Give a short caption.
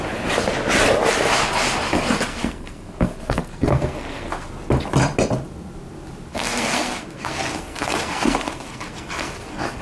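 Packaging being opened by hand: clicks and scraping as tape is cut with a craft knife.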